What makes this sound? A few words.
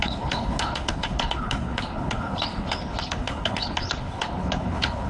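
practice pad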